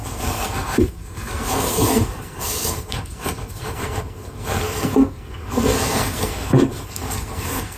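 Paper packing rustling and crinkling as it is pulled out of a pair of sandals by hand, with three short, soft knocks along the way.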